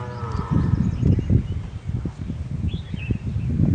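Khillar calf bleating: one drawn-out call that falls slightly and ends within the first second. After it come irregular low thumps and scuffs.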